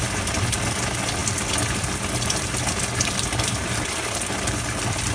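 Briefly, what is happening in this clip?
Steady rain falling: a constant hiss of water with scattered sharp ticks of drops hitting nearby surfaces.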